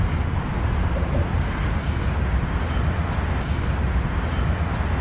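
Steady low rumble with a hiss: outdoor background noise, with no distinct sound standing out.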